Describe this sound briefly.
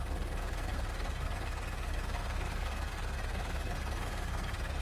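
Helicopter running steadily: a fast low beat of the rotor blades under a constant engine whine.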